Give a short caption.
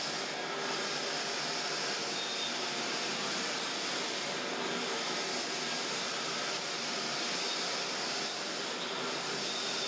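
Walk-behind drum floor sander running steadily under load, grinding the old finish off a hardwood floor down to bare wood.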